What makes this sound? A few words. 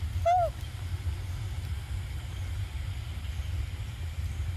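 animal call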